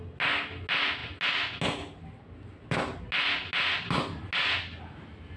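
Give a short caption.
A stick and a metal rod knocking and scraping on a tiled floor while trying to pin and lift a small snake.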